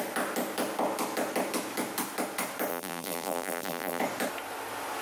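Peanuts wrapped in paper being pounded on a wooden chopping board with the back of a metal ladle, used in place of a mallet to crush them. The blows come quickly and evenly, about five a second, and stop about four seconds in.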